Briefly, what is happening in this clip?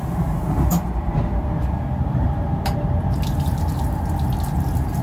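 Steady low rumble of the moving train.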